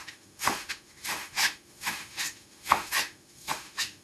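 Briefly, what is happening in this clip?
Kitchen knife chopping vegetables on a plastic cutting board: slicing cucumber.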